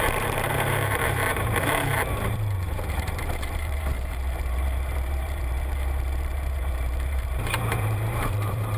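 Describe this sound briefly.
Kawasaki Ninja 250R parallel-twin engine through a Dan Moto aftermarket exhaust, running under way.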